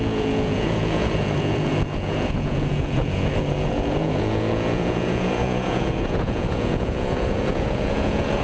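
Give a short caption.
Suzuki SV650's V-twin engine at racing speed, its note climbing under acceleration and dropping away several times as the rider shifts and brakes for corners, over steady wind rush.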